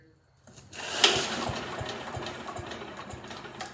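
The small engine of a 1947 Pond Lever Steer garden tractor running. It comes in with a sharp bang about a second in, then runs on as a steady, rapid mechanical clatter that slowly gets quieter.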